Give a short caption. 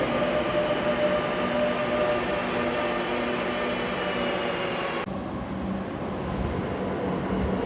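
Madrid Metro 7000-series electric train running into a station: a steady rumble of wheels and motors, with the motor whine falling in pitch as it brakes.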